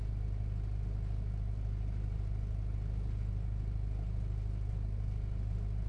Maria-Theresialei, Antwerpen, Belgium - Walk to street works generator, Antwerp
This is a short walk to capture the low drones of a construction works generator that remains on all night, while the building is ongoing during the day. The audio file has a wide range of dynamics, with quieter walks at the start and finish, and the louder drones starting around the 1:30 mark.
Equipment: Sony PCM - D100 and a little bit of processing.
Vlaanderen, België / Belgique / Belgien, 20 September 2021, 19:30